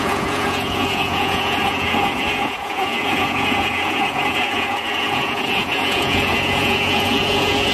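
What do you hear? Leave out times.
Massey Ferguson 9500 Smart tractor running steadily under load, driving a tractor-mounted chain trencher that cuts and lifts soil.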